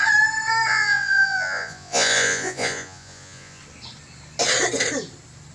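Ayam Pelung rooster finishing a long, drawn-out crow, held on one note and sinking slightly before it breaks off about two seconds in. Two short, harsh, rasping bursts follow, one just after and one near the end.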